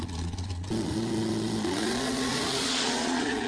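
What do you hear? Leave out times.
Drag cars' engines revving hard during burnouts and launches, the pitch climbing and falling with each rev.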